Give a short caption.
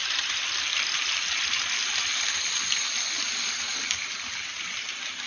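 Model steam train rolling along its track: a steady hissing rush with light clicks.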